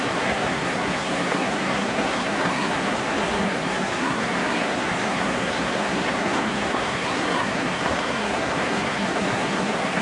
Simpson Lake Spillway, Valley Park, Missouri, USA - Simpson Lake Spillway
Simpson Lake Spillway. Recording of Simpson Lake Spillway